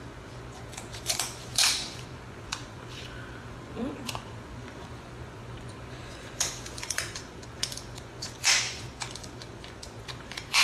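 Kitchen scissors cutting through the shell of a cooked king crab leg: irregular sharp snips and cracks of shell, the loudest about 1.5, 6.5, 8.5 and 10.5 seconds in.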